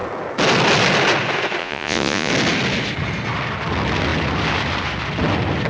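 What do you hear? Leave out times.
Heavy naval guns firing in a shore bombardment.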